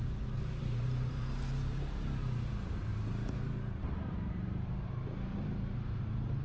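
Side-by-side UTV engine running at a steady, low pitch while driving a trail, over a rushing noise that thins out about three and a half seconds in.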